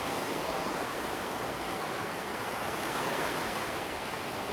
永安海濱公園, Xinwu Dist., Taoyuan City - high tide time
on the beach, high tide time, sound of the waves
Zoom H2n MS+XY
26 August, ~14:00